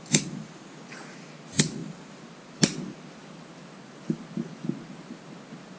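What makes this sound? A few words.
toy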